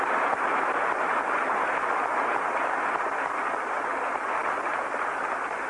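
Large crowd applauding steadily in a long ovation, slowly fading near the end.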